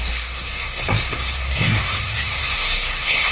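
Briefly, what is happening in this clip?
Metal spatula scraping and tapping on a flat tava while fried kurdai crumbs are stirred, over a steady sizzle.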